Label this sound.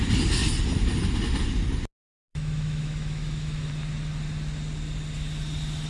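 locomotive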